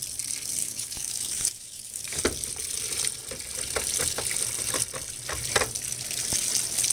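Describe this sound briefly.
2012 LG top-load washing machine filling on its Heavy Duty cycle: a steady rush of water pouring from the inlet onto a load of wet towels and socks in the tub. A low hum comes and goes underneath.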